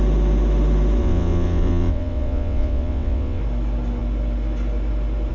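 American Harvest 6039 corn/pellet stove running: a steady hum from its newly replaced blower and stirrer motors. About one and a half seconds in, the hum drops a little and its pitch pattern changes.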